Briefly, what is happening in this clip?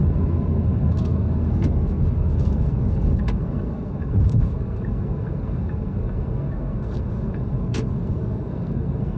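A car being driven: a steady low rumble of engine and road noise.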